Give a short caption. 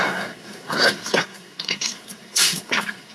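A person eating shredded green papaya salad close to the microphone: several separate bursts of biting and chewing.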